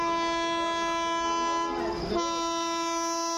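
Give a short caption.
Secunderabad Rajdhani Express passing at full speed: the locomotive's horn sounds in about four long blasts.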